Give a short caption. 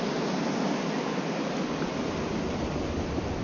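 River water rushing over a shallow gravel riffle around a canoe.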